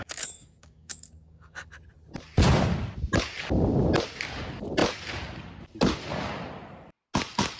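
Gunshots from several firearms in turn. A scoped lever-action rifle fires once at the start. A revolver then fires five shots about a second apart, each with a long echo; these are the loudest. Near the end comes a quick cluster of sharper, quieter cracks from a suppressed AR-style rifle.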